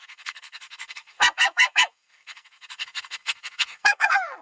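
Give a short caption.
Puppies yipping.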